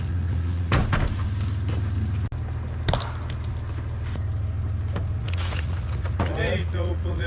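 Toyota 4Runner's engine idling steadily, with a couple of sharp knocks about a second and three seconds in, and a person's voice calling out near the end.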